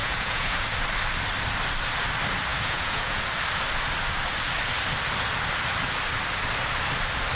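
Riverside Geyser erupting: a steady, loud rushing hiss of the water jet and steam, with spray falling back into the river. A choppy low rumble of wind buffets the microphone.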